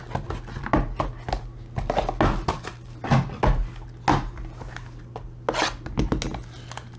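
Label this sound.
plastic wrap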